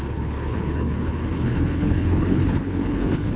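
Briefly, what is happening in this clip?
BMW R1200 R's air/oil-cooled boxer twin running under way, heard from the rider's helmet with wind noise over it. It eases off briefly.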